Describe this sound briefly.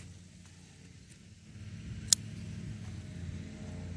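Scissors snipping Malabar spinach stems.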